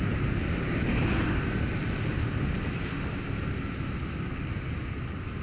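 Riding noise from a Honda CG 150 Fan motorcycle on a rain-soaked road: wind rushing over the helmet camera's microphone, with tyres hissing on the wet tarmac. The rush fades gradually as the bike slows.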